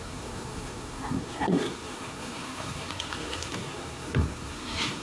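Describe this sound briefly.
Handling of a batter-filled metal muffin tin and spatula on a wooden table.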